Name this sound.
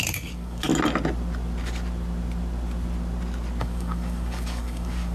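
deburring tool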